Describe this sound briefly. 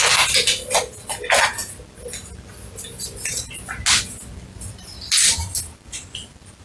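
A small folded paper slip being unfolded by hand: faint, irregular crinkling and rustling of paper.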